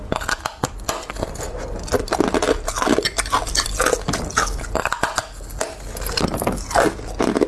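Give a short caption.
Hard, pure ice being bitten off a thin frozen disc and chewed.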